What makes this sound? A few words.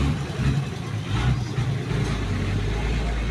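vehicle engine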